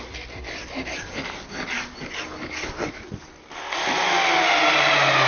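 Stainless-steel wire brush scratching in quick strokes along the edge of an HDPE plastic sheet to abrade it for welding. About three and a half seconds in, a cordless drill starts driving a screw, loud and steady, its motor whine sliding slowly lower under load.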